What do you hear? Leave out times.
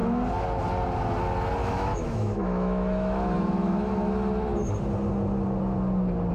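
Race car engine heard from inside the cabin, held at high revs.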